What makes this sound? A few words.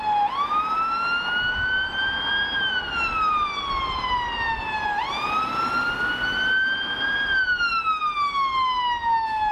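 siren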